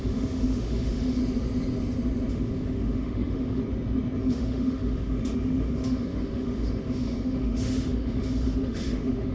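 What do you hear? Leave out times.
Steady low hum of a stopped RER B commuter train heard inside its driver's cab.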